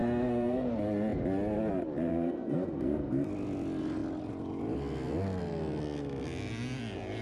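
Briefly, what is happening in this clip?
A close, loud engine revving up and down repeatedly, its pitch rising and falling over and over.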